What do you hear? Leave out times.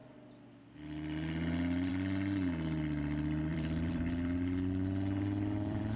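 Audi RS3's turbocharged five-cylinder engine accelerating hard away.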